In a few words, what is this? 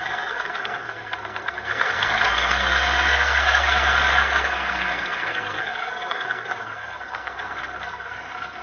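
car engine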